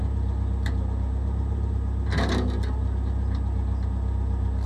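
Vehicle engine idling steadily. About two seconds in comes a brief metallic clatter as a tow chain is handled at the pickup's hitch.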